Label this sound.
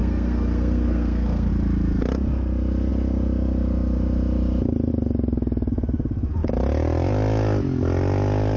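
ATV engine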